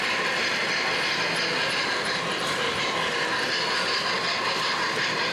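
O-gauge model train running on the layout track, a steady rolling noise as the locomotive and freight cars pass.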